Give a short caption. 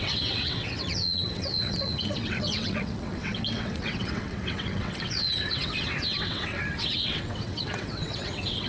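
Small songbirds calling around a feeder.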